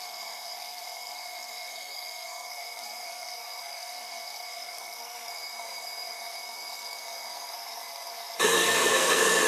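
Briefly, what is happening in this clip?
Electric stand mixer with a paddle attachment running steadily with a motor whine as it beats eggs into creamed butter, sugar and almond paste.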